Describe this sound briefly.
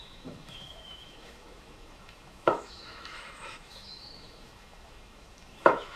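Kitchen prep noises: a knife knocking on a wooden cutting board as canned peach slices are cut, and clinks of food and utensils against glass bowls.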